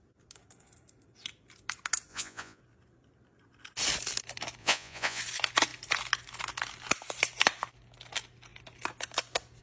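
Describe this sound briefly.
Small cosmetic and toy packaging being handled and unwrapped close to the microphone: bursts of paper and plastic crinkling and tearing, with scattered light clicks between them.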